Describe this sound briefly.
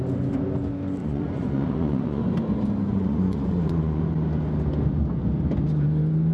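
Onboard sound of a 9FF-tuned Porsche 911 GT3 RS's turbocharged flat-six at full throttle, heard from inside the cabin.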